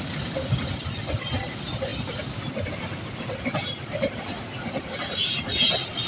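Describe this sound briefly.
Indonesian railway train's wheels squealing against the rails over a low rumbling clatter.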